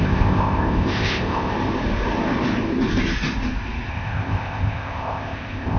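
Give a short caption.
Passenger coach running along the track, heard from the rear coach: a steady wheel-on-rail rumble with clicks as the wheels cross rail joints.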